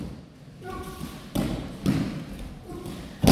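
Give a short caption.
Bodies and hands hitting tatami mats during aikido throws and breakfalls: a series of thuds and slaps.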